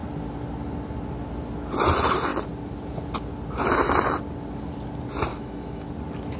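A person slurping noodles eaten with chopsticks: two longer slurps about two seconds apart, then a short third one.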